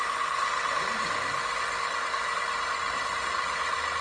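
Radio-controlled model construction truck running: a steady mechanical whine over a low engine-like rumble.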